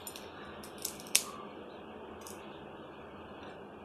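Crisp deep-fried maida and semolina spiral snapped and crumbled between the fingers: several short brittle cracks, the sharpest about one and a half seconds in. The snack is fried hard and crunchy.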